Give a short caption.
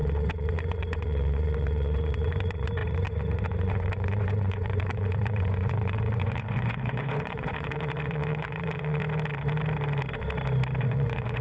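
Yamaha Vmax 1700's V4 engine running while riding, heard from a camera mounted on the bike, with wind and road noise.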